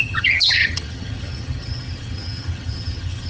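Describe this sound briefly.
A songbird singing.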